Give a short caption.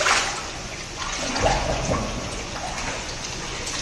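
Water of a slow underground river flowing and splashing around a small boat.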